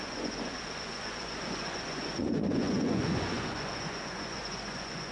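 Steady rain on the rainforest, with a rumble of thunder about two seconds in that fades over a second or so. A high, steady insect trill runs underneath.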